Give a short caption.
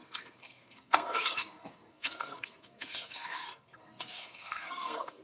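Metal ladle scraping and clinking against the sides of a metal kadhai as a chicken and potato curry is stirred, in irregular strokes.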